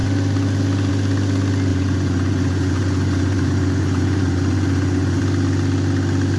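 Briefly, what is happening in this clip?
Farm tractor diesel engine running steadily under load while its hydraulics tip a loaded trailer.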